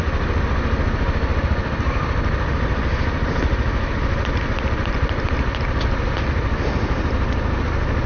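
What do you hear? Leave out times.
Honda XRE 300's single-cylinder four-stroke engine idling steadily while the motorcycle stands at a traffic light.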